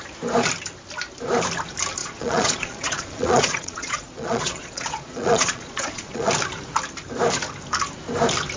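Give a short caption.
Consul CWB09AB 9 kg top-load washing machine agitating an empty tub: water sloshing and splashing in a steady rhythm with each back-and-forth stroke of the agitator. This is the slow, gentle agitation of the duvet (Edredom) program.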